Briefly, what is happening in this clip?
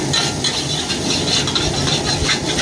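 Fried rice sizzling in a large steel wok while a long-handled steel spatula scrapes and clanks against the pan.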